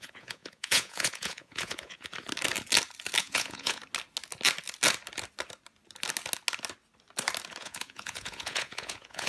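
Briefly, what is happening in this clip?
Clear plastic squishy packaging crinkling and rustling as hands pull a slow-rising popcorn squishy out of its bag.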